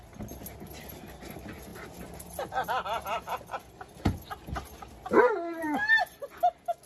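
Excited Alaskan Malamute and Siberian Husky whining and yipping in quick runs of short high cries, with one longer cry that bends in pitch in the middle: dogs greeting their owner on finding her. Two sharp knocks come between the cries.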